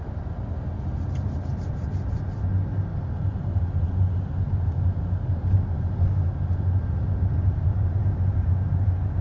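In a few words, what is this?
car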